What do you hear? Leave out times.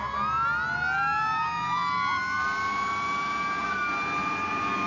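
Many emergency-vehicle sirens sounding at once from a line of passing emergency vehicles: overlapping slow rising and falling wails.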